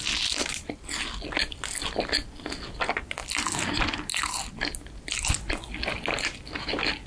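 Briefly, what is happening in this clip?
Close-miked biting and chewing of a glazed cronut, its flaky laminated pastry and sugar glaze crackling in many quick, irregular crunches.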